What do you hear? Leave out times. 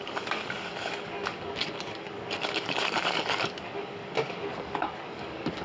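Hands working fish and masala in a plastic tub.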